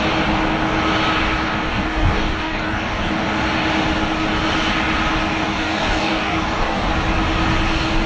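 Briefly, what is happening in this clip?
Boeing 777-200ER's twin jet engines running at low power as the airliner taxis: a steady rushing noise over a constant low hum.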